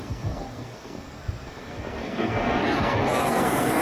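Ski or snowboard edges scraping and sliding over packed snow, the hiss growing louder about two and a half seconds in. Wind buffets the microphone with low thumps.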